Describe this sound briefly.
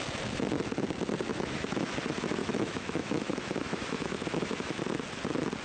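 Fireworks finale.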